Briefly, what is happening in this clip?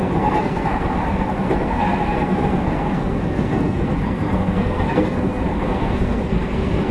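Abukuma Express 8100 series thyristor phase-controlled AC electric train running steadily: a constant rumble of wheels on rail with faint steady humming tones.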